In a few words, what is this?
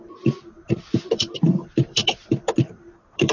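clicks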